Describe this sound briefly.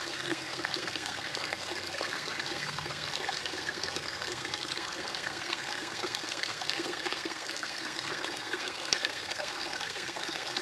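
Stream water trickling and splashing steadily, a continuous even babble.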